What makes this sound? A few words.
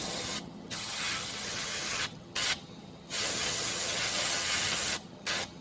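airbrush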